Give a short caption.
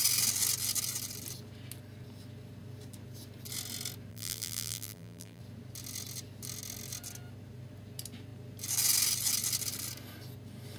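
Small servo motors buzzing in about nine short bursts as they swing the semaphore arms of a 4mm scale model bracket signal off and back on, over a steady low hum.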